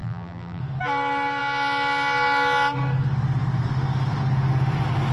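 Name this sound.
diesel train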